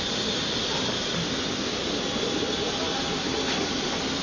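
Steady rushing hiss and hum of a parked Boeing 737-800's air supply at the forward cabin door, unbroken and even in level.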